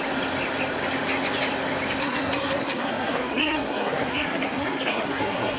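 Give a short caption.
Outdoor harbour ambience.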